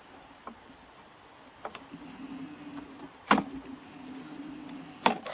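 A honey bee buzzing close by, a steady hum that comes and goes, over sharp wooden knocks and clunks of hive boxes and frames being handled. The loudest knock comes about two-thirds of the way in, with a few more near the end as a hive box is lifted.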